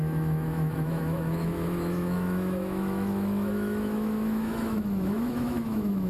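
Peugeot 106 Rally N2 rally car's engine heard from inside the cockpit at speed, its pitch climbing slowly as the car accelerates along a straight, dipping briefly about five seconds in, then dropping as the revs fall near the end.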